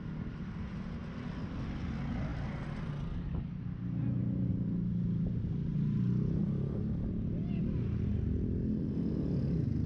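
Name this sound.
motorcycle engine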